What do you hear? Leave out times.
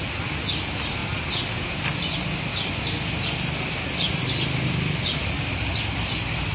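A steady, high-pitched insect chorus buzzing without a break, with many short chirps scattered through it, over a low rumble.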